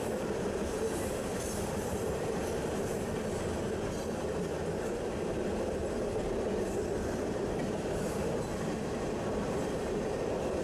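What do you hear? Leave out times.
Norfolk Southern freight train's cars rolling steadily past over a road grade crossing: a continuous loud noise of steel wheels on the rails.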